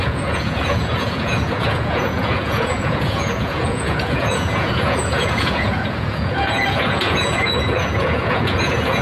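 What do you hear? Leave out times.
Hydraulic crawler excavator working in rocky gravel.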